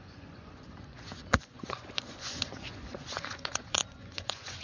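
Handling noise on a phone's microphone: scattered clicks, taps and rustling as the phone is carried and turned in the hand. There is one sharp knock about one and a half seconds in, and a cluster of clicks about three to four seconds in.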